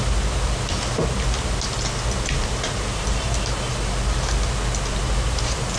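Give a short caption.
Scattered, irregular light clicks of a computer mouse and keyboard over a steady low hum.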